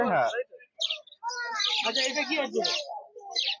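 Caged pet birds chirping: short high chirps about a second in and again shortly before the end, with more chirping mixed into murmured voices in between.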